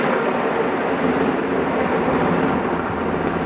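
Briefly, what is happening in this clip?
Helicopter flying low overhead.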